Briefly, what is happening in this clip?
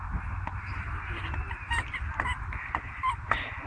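A squeaky toy squeezed repeatedly in an Irish setter's mouth.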